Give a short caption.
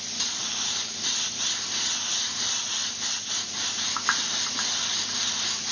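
Iwata airbrush spraying a light dusting of thinned paint.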